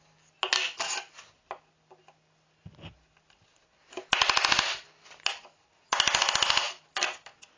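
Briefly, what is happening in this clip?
Hand chisel pushed through hardwood, paring the walls of a shallow recess: about six short crackling scrapes at irregular intervals, each a quick rattle of ticks as the edge shears the fibres, with a few fainter clicks between.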